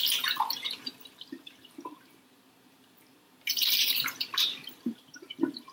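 Water being poured from a plastic mixing bowl into a measuring cup over a sink, measured out cup by cup. There are two short pours, one at the start and one about three and a half seconds in, with drips and small splashes between and after.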